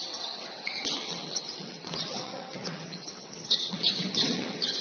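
Basketball shoes squeaking on a gym floor: many short, sharp, high-pitched squeaks at irregular moments, thickest from about three and a half to four and a half seconds in.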